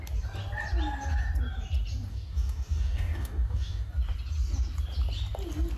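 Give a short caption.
Close-up soft crackle and rustle of a macaque's fingers picking through a man's hair, over a steady low rumble. Birds chirp now and then in the background.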